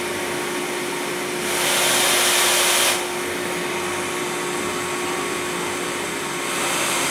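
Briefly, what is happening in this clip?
Quantum PSV pressure-support ventilator cycling against a partly taped-over air outlet.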